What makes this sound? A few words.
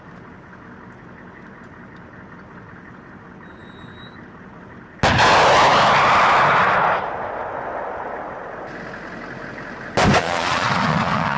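missile launch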